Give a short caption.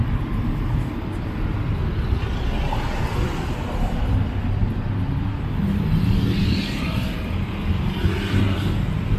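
Road traffic passing close by: cars, a pickup and motorcycles driving past one after another, engines running and tyres swishing on the road, each pass swelling and fading.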